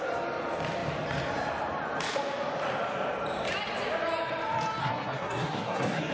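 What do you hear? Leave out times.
Indoor hockey play echoing in a sports hall: repeated sharp knocks of hockey sticks striking the ball, the ball hitting the hard wooden floor, and players calling out.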